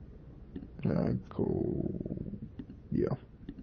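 A few faint computer mouse clicks, scattered between short hesitant words, while a web page is being clicked through.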